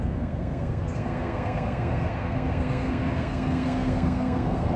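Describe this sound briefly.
Steady low rumble of street traffic.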